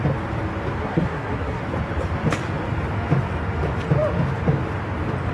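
Steady outdoor city background noise, a low rumble like distant traffic, with scattered low thumps and a single sharp click about two and a half seconds in.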